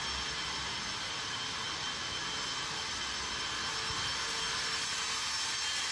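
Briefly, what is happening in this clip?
A machine running steadily.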